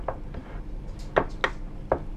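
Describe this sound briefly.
A utensil stirring sticky peanut-butter batter in a bowl: irregular clinks and scrapes against the bowl.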